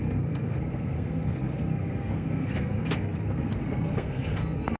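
Steady low hum in the cabin of an Airbus A319 parked at the gate, with a few faint clicks. The sound drops out abruptly near the end.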